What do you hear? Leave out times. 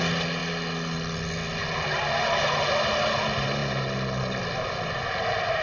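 Sports car engine running hard at speed, its pitch climbing and dropping several times as it accelerates and shifts.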